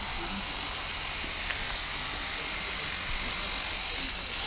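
Steady machinery noise from construction work, with a low rumble under it.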